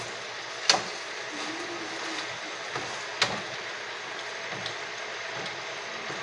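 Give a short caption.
Chicken pieces frying in oil in a nonstick pan, a steady sizzle, with a spatula knocking against the pan a few times as the pieces are turned over.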